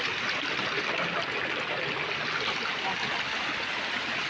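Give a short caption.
Shallow stream running steadily over rocks.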